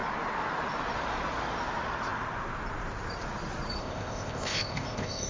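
Outdoor road ambience: a steady hiss, with a motor vehicle's low engine hum growing stronger in the second half. A few faint high peeps and a brief click come near the middle.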